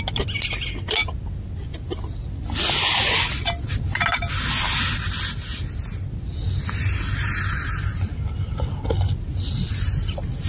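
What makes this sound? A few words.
scraping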